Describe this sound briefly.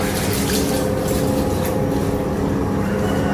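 Kitchen tap running into a stainless steel sink while something is rinsed under it: a steady rush of water.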